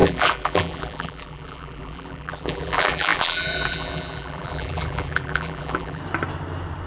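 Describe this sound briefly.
Hands working on a Makita cordless circular saw's plastic and metal parts: scattered sharp clicks and knocks.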